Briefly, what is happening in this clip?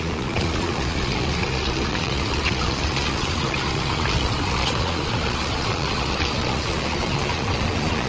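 Steady outdoor rush of flowing water, with a low rumble underneath and a scatter of faint light ticks.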